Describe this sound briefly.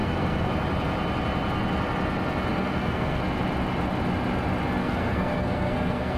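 Scania L94UB bus's 9-litre diesel engine and ZF 5HP592 Ecomat automatic gearbox running steadily, heard inside the passenger cabin with the gearbox cover slightly open.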